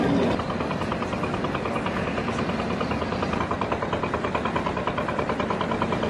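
An engine running slowly with an even, rhythmic beat of about six pulses a second, which becomes clear about halfway through.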